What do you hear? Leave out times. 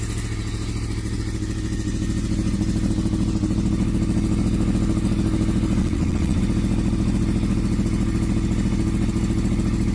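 Yamaha R1 inline-four sport bike engine idling steadily through an Akrapovič slip-on exhaust.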